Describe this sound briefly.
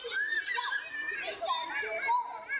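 Children's voices speaking, several at once and overlapping, picked up through stage microphones.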